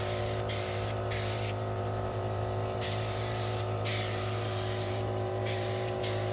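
Spray gun hissing in repeated bursts of about half a second to a second as black paint is sprayed onto Beetle engine tinware, over a steady machine hum. Both cut off suddenly near the end.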